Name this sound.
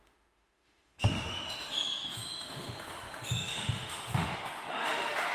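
applause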